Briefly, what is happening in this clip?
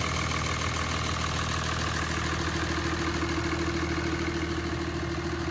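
2007 Dodge Ram 2500's 5.9-liter Cummins inline-six turbodiesel idling steadily.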